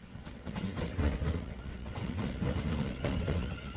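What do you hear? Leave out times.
Electric multiple-unit trains on the track.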